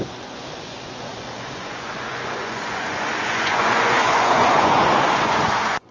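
2017 Audi A4 2.0T quattro sedan driving toward and past on asphalt: a rush of tyre and engine noise that grows louder over about four seconds, then cuts off suddenly about five and a half seconds in.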